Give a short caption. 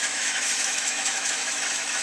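Model trains running on a layout: the steady whir of small electric motors and wheels rattling along the track.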